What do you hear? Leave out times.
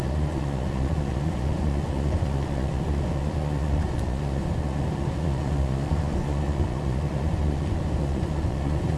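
Inside a semi-truck's cab at highway cruising speed: the steady low drone of the diesel engine with tyre and road noise, unchanging throughout.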